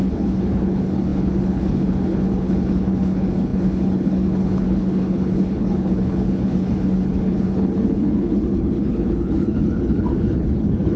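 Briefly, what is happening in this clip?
Boeing 737-900ER cabin noise while taxiing: the CFM56-7B jet engines running at low thrust, a steady hum heard through the cabin wall by the wing.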